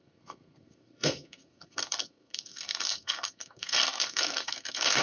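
Wrapper of a 2021-22 Upper Deck Series 2 hockey card pack being torn open and crinkled by hand, with a sharp snap about a second in followed by irregular crackling and tearing that grows louder toward the end.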